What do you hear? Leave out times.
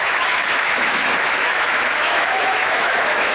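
A large audience clapping steadily in a school hall.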